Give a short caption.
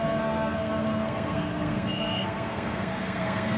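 John Deere self-propelled forage harvester chopping maize, with a tractor pulling a silage trailer alongside: a steady machinery drone with a held whine over it.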